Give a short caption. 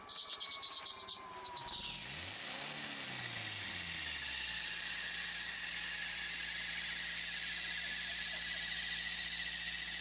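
Electric winch on a Geo Tracker running under load while pulling the truck out of a creek.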